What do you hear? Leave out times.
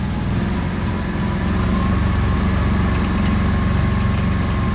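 Argo Frontier 600 6x6 amphibious ATV's engine running as the machine drives across grass.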